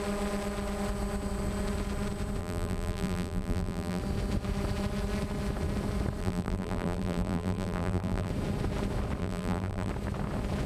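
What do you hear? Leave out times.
Multirotor camera drone's motors and propellers humming steadily at an even pitch, heard from the drone's own microphone, with some wind rumble on the microphone.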